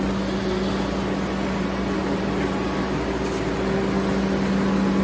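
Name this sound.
machinery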